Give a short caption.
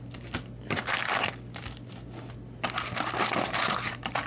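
Cardboard hobby box being opened and its foil trading-card packs handled, rustling and crinkling in several irregular bursts with short pauses between.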